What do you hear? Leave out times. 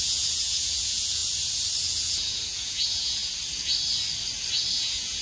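Insect chorus in the grass: a steady, high-pitched chirring made of quick pulses.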